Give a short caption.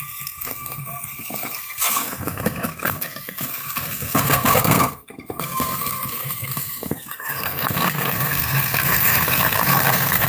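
Remote-controlled plow cart at work: its blade scrapes and crunches through snow over pavement.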